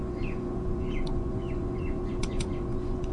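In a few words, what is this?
room tone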